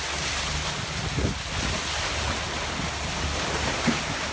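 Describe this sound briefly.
Sea water rushing and splashing against a sailing catamaran's bow as it moves through the water, with wind buffeting the microphone in a low rumble.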